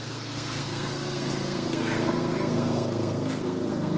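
An engine running steadily with an even hum, growing louder about one and a half seconds in.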